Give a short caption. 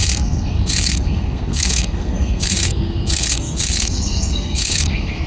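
Birds chirping.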